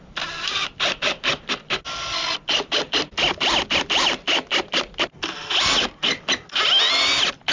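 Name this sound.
cordless drill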